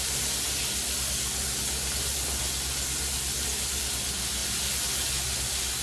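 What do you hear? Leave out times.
Shrimp frying in hot oil in a small pot: a steady sizzle and hiss, with a low steady hum underneath.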